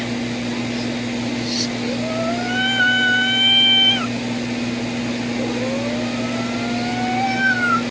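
Cat yowling: three long drawn-out calls of about two seconds each, the last two rising slowly in pitch, over a steady low hum. The sound cuts off shortly before the end.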